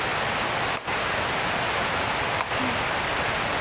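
Steady rushing of river water flowing, dropping out briefly twice.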